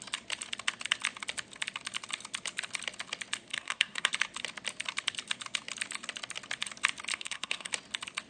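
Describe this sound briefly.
Typing on a mechanical keyboard: a few scattered key clicks, one of them sharp and loud.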